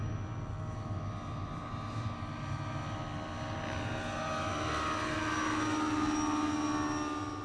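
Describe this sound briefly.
Large-scale electric RC model of an AgustaWestland EH101 helicopter in flight: steady rotor and drive whine.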